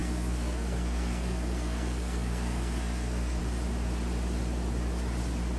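Steady low hum with an even hiss over it, unchanging in pitch and level.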